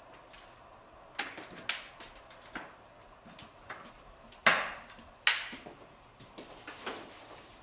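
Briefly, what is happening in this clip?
Tools and wooden objects being handled at a cluttered workbench: scattered clicks and knocks.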